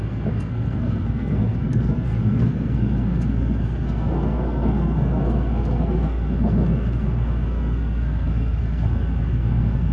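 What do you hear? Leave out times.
Train running, heard inside the passenger car: a steady low rumble with a light hiss. A few faint ticks and rustles come as disposable chopsticks are slid out of their plastic sleeve.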